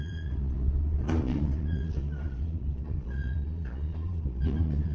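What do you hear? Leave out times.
Loaded freight train of open-top hopper cars rolling through a road grade crossing: a steady low rumble of the wheels, with clicks as they cross the rail joints and brief high wheel squeals now and then.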